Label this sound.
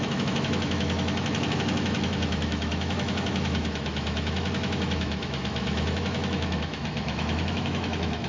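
car engine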